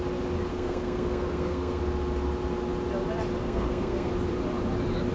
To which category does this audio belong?
Soundscapes > Urban